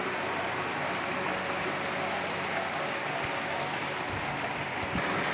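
Water falling in a continuous sheet down a glass screen fountain and splashing into the trough below, a steady noise.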